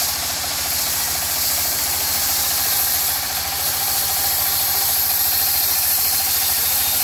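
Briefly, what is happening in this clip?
A sawmill's vertical band saw running steadily, its blade cutting lengthwise through mahogany logs with a hiss that swells and eases as the wood is pushed through, over a constant low drone from the machine's drive. A few short, sharp knocks stand out.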